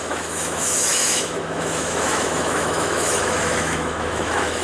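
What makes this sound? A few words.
diesel train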